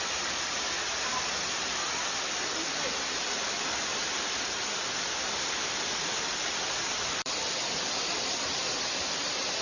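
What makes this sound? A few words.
noise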